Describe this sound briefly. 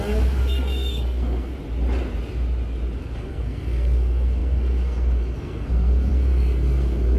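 Traffic noise of a busy city street: engines of passing cars and motorbikes over a deep, continuous rumble.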